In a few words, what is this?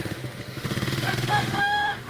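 motorcycle engine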